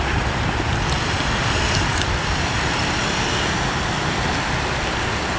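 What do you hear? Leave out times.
Steady wind rumble on the microphone over a Honda CBR125R's small single-cylinder four-stroke engine as the motorcycle pulls away and rides off.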